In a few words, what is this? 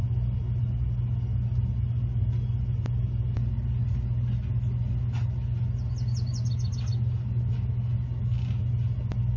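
warbler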